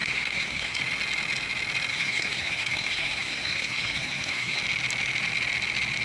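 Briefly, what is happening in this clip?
Teeny Trains PS-220B 1/1000-scale electric train running around its oval track.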